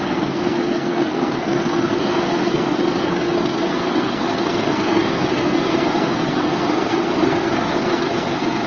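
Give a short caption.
Class 37 diesel locomotive's English Electric V12 engine running steadily, heard close up from the cab, with a constant droning note under the engine's clatter.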